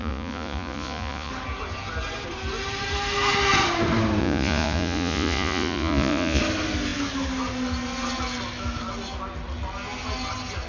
Silverstone Circuit, Towcester, UK - british motorcycle grand prix 2019 ... moto two ... fp1 ...
british motorcycle grand prix 2019 ... moto two ... free practice one ... some commentary ... lavalier mics clipped to bag ... background noise ... disco in the entertainment zone ...